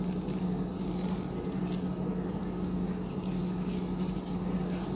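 Steady low hum of a kitchen appliance, with a few faint light ticks as sesame seeds are sprinkled by hand onto dough balls on a metal baking tray.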